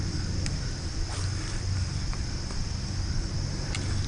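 Steady high-pitched insect chorus with a low rumble underneath and a few faint clicks, the sharpest near the end.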